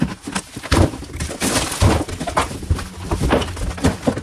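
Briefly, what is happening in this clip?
Plaster and rotted wood being pulled by hand out of a wall, crumbling and dropping in irregular knocks and crackles.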